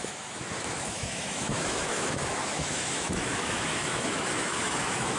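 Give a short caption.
Rushing water churning around a phone carried down a natural rock water slide, heard right at the phone's microphone.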